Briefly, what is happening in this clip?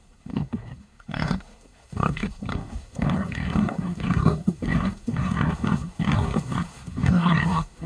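Pigs grunting and squealing, call after call with little pause.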